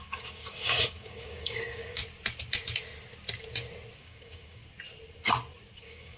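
Light clicks and taps of plastic popsicle moulds being handled as frozen pops are slid out of their sleeves, with a sharper knock about half a second in and another about five seconds in.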